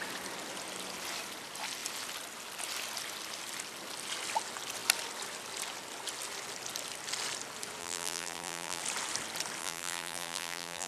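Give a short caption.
Harbour ambience: water lapping against the concrete quay and the moored ship's hull under a steady outdoor hiss.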